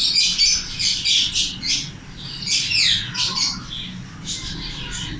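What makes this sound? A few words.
bird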